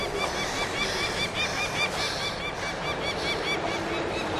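A flock of birds calling: many short, arched calls overlapping at a few per second, over a steady hiss of outdoor ambience.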